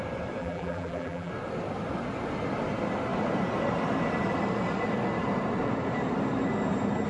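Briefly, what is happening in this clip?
MAX light-rail train pulling into the platform and running past.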